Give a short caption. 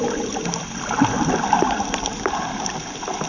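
Underwater sound picked up by a camera held below the surface: muffled sloshing and gurgling of water.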